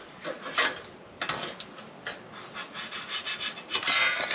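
A tape measure and marker being worked over a sheet-metal wall thimble plate: scattered short rubs and scrapes of metal and plastic, with a louder scraping rattle near the end.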